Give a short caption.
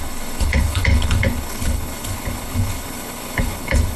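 Wooden spoon and chopsticks clicking and scraping against a metal bowl as food is stirred and scooped, in irregular light clicks over low thuds.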